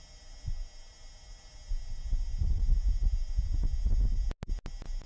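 Low rumbling gusts of Martian wind buffeting a microphone, from NASA's audio recorded on Mars. It is faint at first, with one thump, and grows much louder about two seconds in, with two brief dropouts near the end.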